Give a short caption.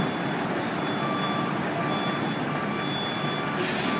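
Construction vehicle's back-up alarm beeping in a steady repeating pattern over a constant din of site and street noise, with a few brief sharp knocks.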